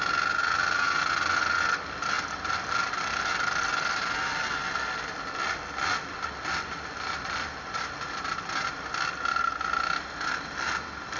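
Small moped engines running as a large group of mopeds rides along, with a steady high engine whine and frequent short rattles and clatters.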